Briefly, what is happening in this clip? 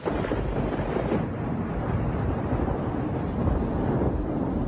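Thunderstorm noise: a loud, steady rush of wind and rain with a deep rumble.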